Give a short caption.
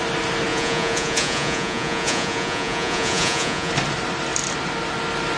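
Steel sheet equalizing line running: a steady mechanical drone with a constant hum from the rolls and drives, and scattered light clicks and ticks as the sheet travels over the rollers.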